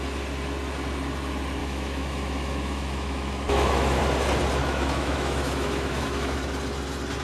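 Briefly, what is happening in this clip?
Kubota MX6000 tractor's diesel engine running steadily while it pulls a Great Plains 606NT no-till drill through a tilled field.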